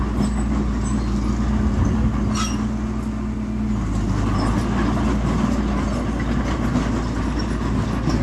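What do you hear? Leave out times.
Heavy diesel earthmoving machinery running steadily under work.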